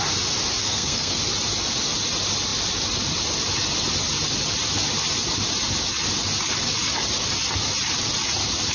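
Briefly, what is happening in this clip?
Garden hose spraying a steady hissing jet of water.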